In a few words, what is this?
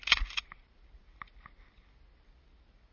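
shotgun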